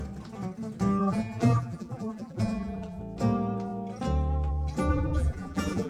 Viertelbar, Köln-Nippes, Joscho Stephan und Band in Concert - Joscho Stephan und Band in Concert
Konzert auf engstem Raum in der "Viertelbar" (nomen est omen): Joscho Stephan und Band. Besetzung: Gitarre, Rhythmusgitarre, Kontrabass. Ist Joscho Stephan der reinkarnierte Django Reinhardt? Das Stück heißt "Stomp". Leider nur das iPhone als Aufnahmegerät dabei gehabt ...
Cologne, Germany